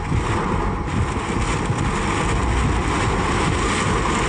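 Rain and wind from a severe storm heard from inside a car's cabin: a steady rushing noise with an uneven low rumble.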